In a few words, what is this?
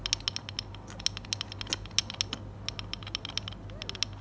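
clicking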